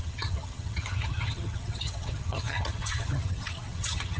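Close-up chewing and biting of fast food, with many short, sharp crunches and clicks, over a steady low hum.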